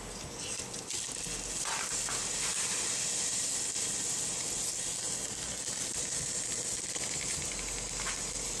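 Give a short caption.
Chunks of raw beef stew meat dropped into a stainless steel sauté pan and pressed into it by hand, giving scattered soft clicks and knocks over a faint sizzle.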